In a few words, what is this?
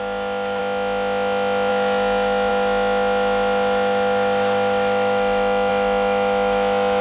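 hum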